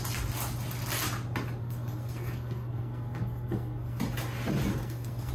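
Sheets of paper rustling as they are slid into a two-tier desk letter tray, then a few light knocks as the tray is shifted on the desk, over a steady low hum.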